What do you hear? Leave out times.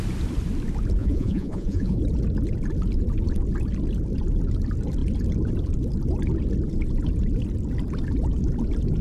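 Rushing water.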